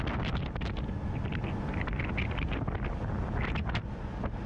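Road noise from Super Swamper TrXus M/T mud-terrain tires rolling on asphalt under a moving Jeep Wrangler TJ, a steady rumble, with wind buffeting the microphone held outside the vehicle.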